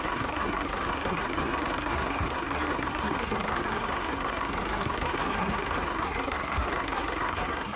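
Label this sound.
tractor engine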